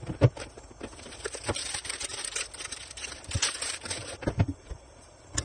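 Stainless steel frying pan heating empty on a gas burner, giving a scattered series of sharp ticks and clicks. A faint hiss comes in about half a second in and fades out near the end.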